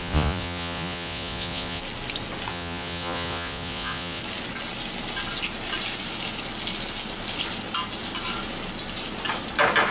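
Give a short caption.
Oil sizzling steadily around rolled fish fillets pan-frying in a carbon-steel pan, with crackles and spits at intervals.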